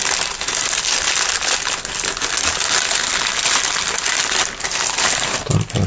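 Plastic postal mailer crinkling steadily as it is cut open with a craft knife and pulled off a foil-wrapped parcel.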